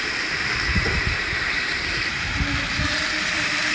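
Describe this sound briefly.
Battery-powered toy trains running on plastic track: a steady whirring with a high whine from the small motors, over the rattle of plastic wheels on the rails.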